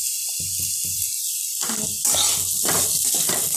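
Diced boiled potatoes sizzling in oil in a kadhai. About halfway through, a metal spatula starts stirring and scraping the pan in a quick run of strokes, two of them louder.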